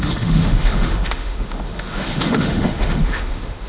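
Wind buffeting the microphone and water splashing against the hull of a small boat, with a few short sharp clicks.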